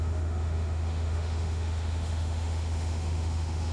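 Tractor-powered wheat thresher running steadily: an even, low drone from the tractor engine and the thresher drum, over a steady hiss.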